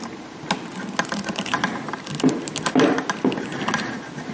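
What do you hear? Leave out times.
Small plastic model-kit parts and a thin metal rod handled and fitted by hand.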